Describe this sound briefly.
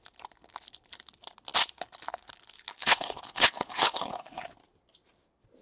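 Foil wrapper of a 2018 Panini Donruss baseball card pack crinkling and being torn open by hand.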